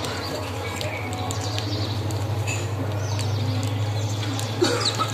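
House sparrows chirping faintly and now and then, over a steady low hum, with one sharp tap about five seconds in.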